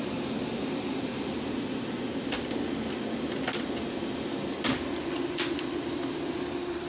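Two axial cooling fans in a wooden enclosure lid running with a steady rushing hum. A few sharp clicks and knocks from the enclosure being handled come through it, the loudest about four and a half seconds in.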